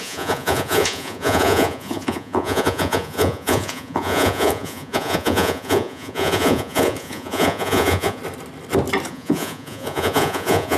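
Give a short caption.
Hand tools working wood.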